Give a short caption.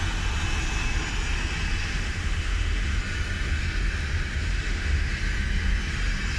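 Steady low-pitched background noise inside an Airbus A350-900, with a thin, faint high tone that comes and goes.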